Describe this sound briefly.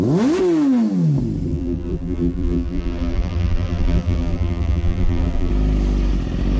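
2003–04 Kawasaki ZX-6R 636's inline-four running through a Black Widow aftermarket exhaust, idling and blipped by hand.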